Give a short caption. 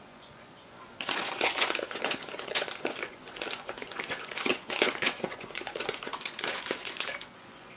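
Thin plastic piping bag crinkling and rustling as hands gather and twist it around macaron batter.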